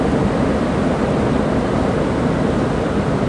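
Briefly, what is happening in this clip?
Steady rumble of a locomotive-hauled passenger train crossing a steel truss railway bridge, mixed with wind noise on the microphone.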